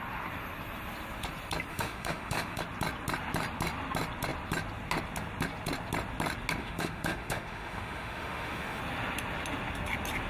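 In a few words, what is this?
mortar and pestle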